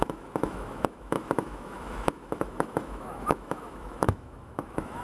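Fireworks going off: a rapid, irregular run of sharp bangs and crackling pops, about four a second, with one heavier, deeper bang a little after three and a half seconds in.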